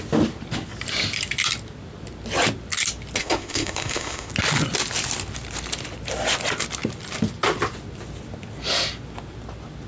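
Plastic wrap being torn and crinkled off a trading-card box, with irregular crackles and knocks as the cardboard box is handled, and a short rustle near the end as the lid is lifted.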